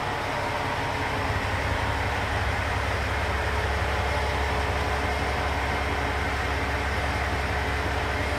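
Diesel railcar's engine idling steadily with a low rumble, a little louder from about one and a half seconds in.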